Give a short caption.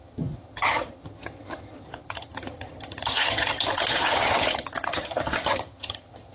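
Handling of Yu-Gi-Oh! trading cards.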